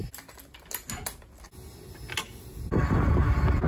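A few sharp clicks and knocks from a door being handled, then, about two and a half seconds in, a loud, fluctuating low rushing noise that stays to the end.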